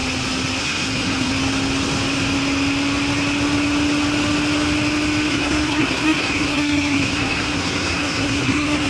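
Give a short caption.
Suzuki Katana motorcycle's inline-four engine running through a Super Combat aftermarket muffler while riding at a steady pace.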